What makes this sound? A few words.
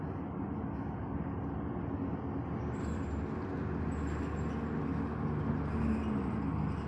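fire engine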